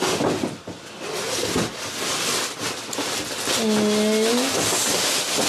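Stiff paper shopping bag and tissue paper rustling and crinkling as hands rummage inside the bag, with a brief hummed 'mm' about four seconds in.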